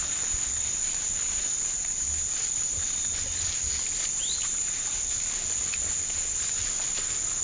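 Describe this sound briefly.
A herd of peccaries foraging.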